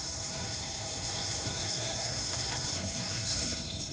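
Electric spin-up motor of a Super Precision Gyroscope humming steadily as it spins the rotor up, its pitch creeping slowly higher. It stops about three and a half seconds in as the motor is lifted off, and a faint high whine from the freely spinning rotor carries on.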